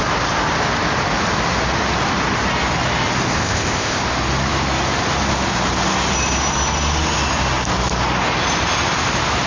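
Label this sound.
traffic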